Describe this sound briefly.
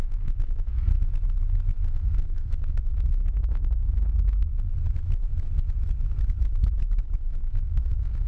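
Ford Mustang Boss 302's V8 and road noise heard from inside the cabin while lapping a wet track: a loud, steady low rumble.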